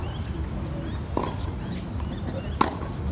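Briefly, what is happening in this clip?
Tennis balls struck by rackets in a practice rally.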